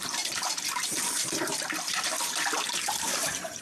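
A dog splashing in the water of a toilet bowl with its head down in the bowl: an irregular, continuous run of small splashes and sloshes.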